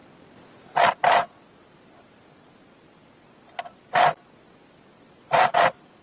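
Domestic sewing machine stitching in short spurts, two quick spurts at a time, three times over, as elastic is sewn onto knit sock fabric.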